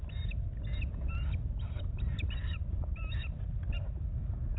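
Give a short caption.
Ospreys calling.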